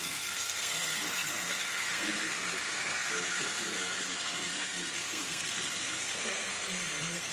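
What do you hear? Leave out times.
Toy TrackMaster train's battery motor whirring steadily as the engine runs along plastic track, heard as an even hiss-like whir, with adults talking in the background.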